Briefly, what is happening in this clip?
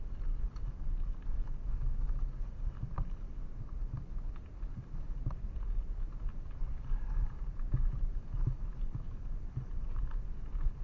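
Wind rumbling on a helmet-mounted camera's microphone while riding a bicycle down a loose gravel track, with tyres crunching over the stones and scattered clicks and rattles throughout.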